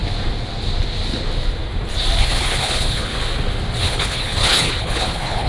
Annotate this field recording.
Traditional markets, Preparing for rest